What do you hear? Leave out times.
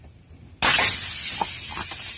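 Pneumatic nail gun firing about a dozen single shots, each a sharp crack with a quick puff of exhaust air, driving nails through PVC brick molding into the door jamb.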